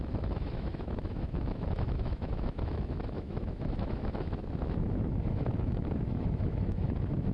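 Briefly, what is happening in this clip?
Wind buffeting a microphone held out of the window of a moving train, over the train's steady running rumble.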